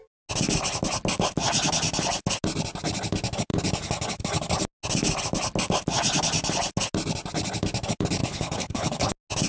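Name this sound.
writing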